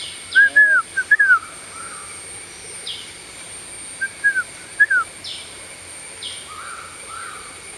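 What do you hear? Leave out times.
Blue-winged pitta calling.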